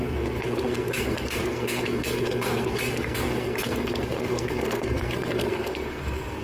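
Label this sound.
simmering soup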